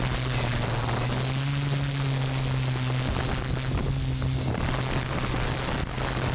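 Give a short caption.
Multicopter's electric motors and propellers humming steadily, heard through the onboard camera's microphone with wind buffeting it and a thin high whine throughout.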